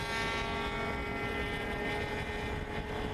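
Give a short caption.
Gilera Runner FX scooter's two-stroke engine, bored out to 172 cc, heard from onboard at speed: the engine note rises and dips several times.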